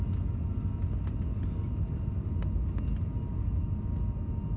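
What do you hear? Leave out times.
Cabin noise of a Li-2 airliner rolling down the runway after landing: a steady low rumble from its two Shvetsov ASh-62IR radial engines and the undercarriage, with a faint steady whine above it.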